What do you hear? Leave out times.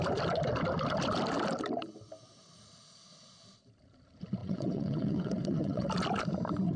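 Scuba diver breathing underwater through a regulator.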